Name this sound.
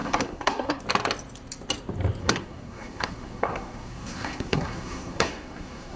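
keys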